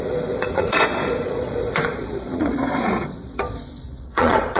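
Pillar drill running and cutting a hole in a steel motorcycle stand clamped in a machine vise, with two sharp clicks. The drill dies away about two and a half seconds in, then three loud metal clanks as the vise is opened and the stand lifted out.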